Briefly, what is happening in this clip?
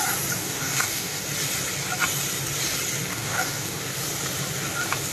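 Brinjal and capsicum pieces sizzling in a nonstick frying pan as a metal spatula stirs the garam masala through them in the last, dry stage of the fry.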